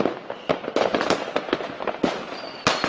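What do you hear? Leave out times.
Many fireworks going off at once: a dense, unbroken run of bangs and crackles, many overlapping.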